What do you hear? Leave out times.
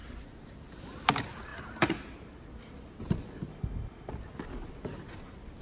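Knocks and clunks of a Vision 60 quadruped robot's metal frame and legs being handled, lifted out of its foam-lined hard case and set down on carpet. A few sharp knocks.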